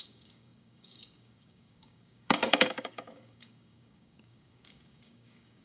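Small metal items being handled: eyeglasses taken off and a metal necklace chain and pendant lifted, giving light clicks and clinks, with a quick cluster of sharp clinks about two and a half seconds in.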